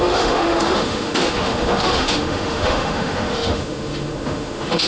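Tram interior heard from the front cab while running slowly on street track: a steady electric hum with several sharp knocks and rattles, the loudest about two seconds in and another near the end.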